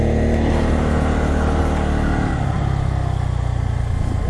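Motorcycle engine running steadily as the bike climbs a hill road, with a steady hiss over it.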